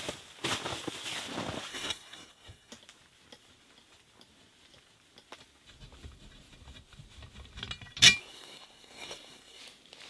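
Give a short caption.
Heavy tent fabric rustling.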